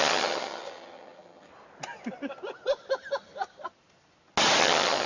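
Two gunshots about four and a half seconds apart, the first at the very start and the second near the end, each ringing out and dying away over a second or more.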